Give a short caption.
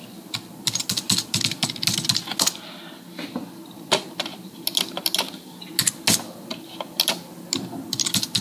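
Typing on a computer keyboard: irregular runs of key clicks.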